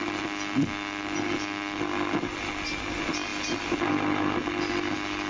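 Sony CD radio cassette player's radio giving out a steady buzzing hum and hiss with no programme audible, with one brief click about a second in.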